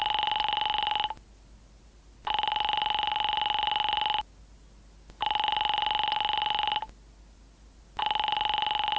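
Telephone ringing down the line: four steady rings, each about a second and a half to two seconds long with about a second between them. The call is being put through and has not yet been answered.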